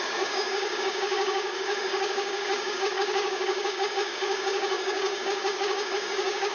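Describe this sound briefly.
Boring bar in a boring head cutting a pass in a truck hub's bore, giving a steady wavering hum with chatter. The vibration comes from the depth of cut and the long reach of the bar.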